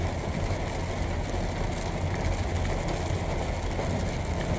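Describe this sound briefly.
Steady low rumble and hiss of road traffic, an even drone with no distinct events.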